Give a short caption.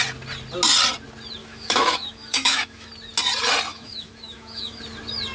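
Metal spoon stirring sliced squid in a wok: a series of scrapes and sharp clinks of metal on the wok's metal side, some drawn out, some short knocks, about eight strokes in all.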